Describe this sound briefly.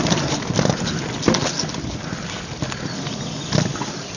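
Mountain bike descending a rough dirt trail, heard from a camera riding along: a steady rush of tyre and wind noise with constant rattling and many sharp knocks as the bike hits roots and bumps.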